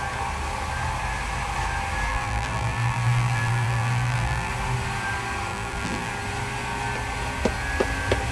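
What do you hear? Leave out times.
A small homemade rotary attraction motor (a magnet rotor driven by a switched electromagnet) running steadily with a low hum and a faint whine, powering a 12-volt bulb as its load.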